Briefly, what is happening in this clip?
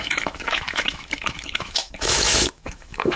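Close-miked chewing and wet mouth sounds of eating chewy tapioca pearls with milk and cream foam from a spoon, with several louder bursts spread through.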